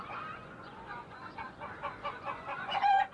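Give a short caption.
Farmyard chickens clucking and a rooster crowing, in short repeated calls. Several sudden sharp sounds stand out.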